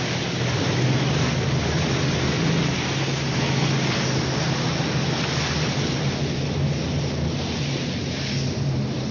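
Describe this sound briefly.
Boat running at speed through chop: a loud, steady rush of wind on the microphone and water spray over the steady drone of its engines.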